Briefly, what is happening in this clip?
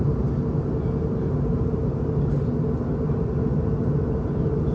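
Steady in-flight cabin noise of a Boeing 717: the even rush of airflow and the constant hum of its two rear-mounted Rolls-Royce BR715 turbofan engines, with a few steady tones held throughout.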